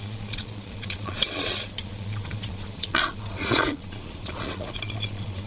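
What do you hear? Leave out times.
Close-up eating sounds: wet lip smacks, sucking and chewing as chili-oil-coated meat is torn apart by gloved hands and sucked off the bone, with a few louder slurps. A steady low hum runs underneath.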